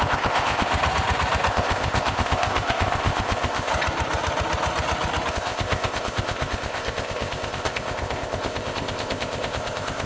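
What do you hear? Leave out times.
Kubota RT140 walking tractor's single-cylinder diesel engine chugging in a fast, even beat as it hauls a loaded trailer through a muddy paddy on steel cage wheels.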